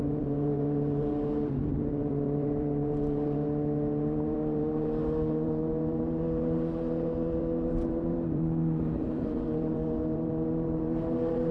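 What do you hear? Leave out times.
Kawasaki Ninja ZX-6R's inline-four engine running through an Akrapovic exhaust at fairly steady revs while riding, its note slowly climbing.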